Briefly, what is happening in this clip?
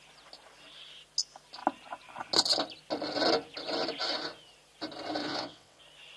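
African elephants working their trunks in a shallow, weed-covered waterhole.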